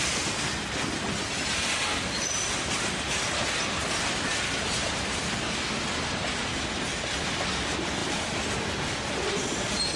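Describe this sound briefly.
Freight train of covered hopper cars rolling past at close range: a steady rumble and rattle of steel wheels on the rails, with short high wheel squeals now and then.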